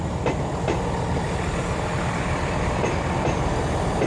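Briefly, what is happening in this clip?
A train rolling past with a steady rumble, its wheels clicking over rail joints, mostly in pairs.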